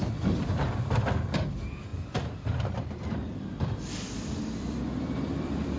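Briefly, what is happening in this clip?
Mack LEU garbage truck with a McNeilus Pacific front-loader body running.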